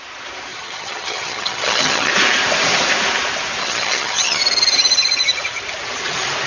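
A rushing noise like surf or running water fades in and holds steady, with a high, whistled bird-like call with a pitch glide about halfway through.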